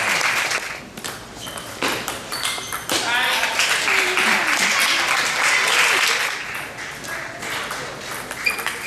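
Spectators' voices and murmur between points of a table tennis match, with a few sharp taps of the celluloid ball.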